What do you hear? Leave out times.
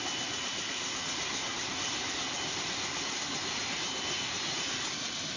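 Bell 206 JetRanger helicopter running on the ground after its turbine start: the turbine's steady high whine over a loud rush of engine and main rotor noise.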